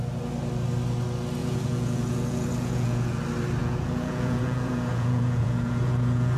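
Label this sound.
engine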